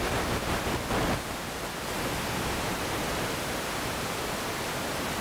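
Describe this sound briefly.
Steady loud rushing of wind over the microphone of a camera riding on a Multiplex EasyStar 2 RC plane in flight, with a faint low hum underneath.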